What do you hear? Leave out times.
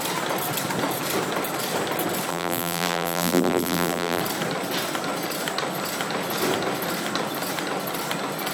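Galaxo PRO780LB folder-gluer running at speed, its belts feeding crash-lock-bottom cartons through: steady machine noise with a fast, even clicking.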